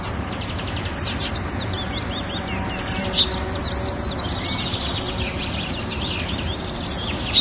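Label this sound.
birds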